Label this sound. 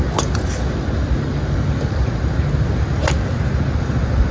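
golf club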